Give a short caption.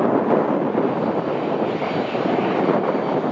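Jet airliner engines running, a steady rush of noise with a faint high whine over it.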